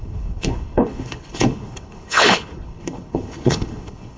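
Blue painter's tape ripped off the roll twice, about two seconds apart, each rip dropping in pitch, with lighter rubbing and tapping as strips are pressed onto the van door's sheet metal. The tape masks a freshly drilled hole against spray-paint overspray.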